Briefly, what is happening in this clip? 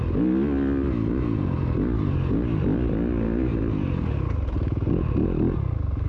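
Dirt bike engine being ridden.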